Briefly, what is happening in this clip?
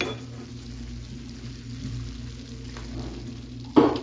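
Wooden spatula stirring tomato curry in a non-stick pan, with water just added to the pan, while the curry sizzles. There are a few light knocks of the spatula on the pan.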